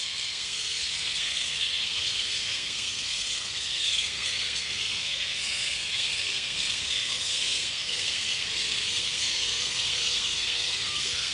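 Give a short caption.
A roosting flying fox colony: a dense chorus of high-pitched squabbling squeals and chatter.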